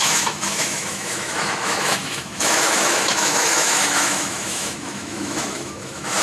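Rustling and light handling noise from hands working on a gaming chair's parts during assembly, swelling in a few short bursts.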